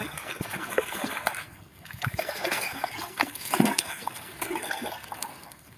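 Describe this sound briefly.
Water splashing and sloshing in two long bouts.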